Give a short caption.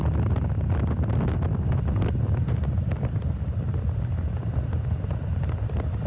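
Motorcycle riding at road speed: a steady low rumble of engine and wind buffeting the microphone, with scattered sharp clicks.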